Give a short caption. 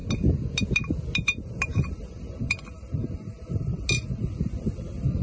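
Metal clinking on a stainless steel pan.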